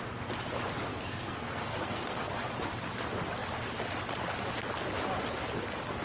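Steady rushing wind-and-water noise, with wind on the microphone and scattered small ticks.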